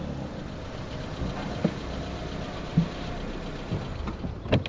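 Steady low background of a parked car with a few sharp clicks from its door and keys, the loudest two near the end as the driver's door is unlatched and swung open.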